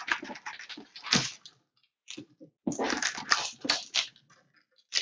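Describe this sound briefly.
Packaging on a box of trading cards being torn open.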